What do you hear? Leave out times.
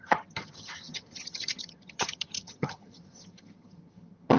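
Foil-wrapped trading card boxes and scissors being handled on a tabletop: several sharp knocks and taps.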